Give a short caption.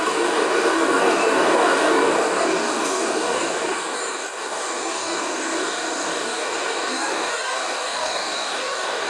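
A weak, distant FM station on 89.6 MHz through a small full-band radio receiver's speaker: mostly steady static hiss, with faint programme audio fading in and out beneath it. The signal is a sporadic-E skip from a station too weak to identify.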